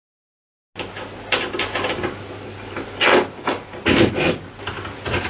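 After about a second of silence, irregular metallic clicks, taps and light rattles: a stainless steel stove gimbal bracket being handled and fitted against a stainless steel cabinet panel.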